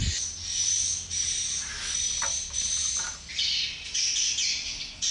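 Birds chirping over a steady high insect drone, with the bird calls busier in the second half.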